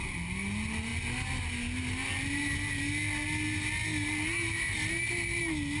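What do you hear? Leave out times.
Zipline trolley running along the steel cable.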